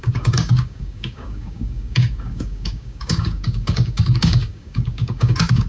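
Typing on a computer keyboard: quick, irregular runs of key clicks as a password is entered and then entered again to confirm it.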